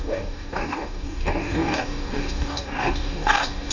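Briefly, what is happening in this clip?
A six-week-old puppy and a small dog play-fighting, with short bursts of play growling.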